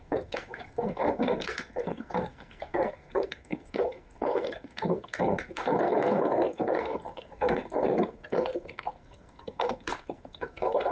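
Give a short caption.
Rainwater dripping: irregular drops landing close by, one at a time and now and then in quick clusters.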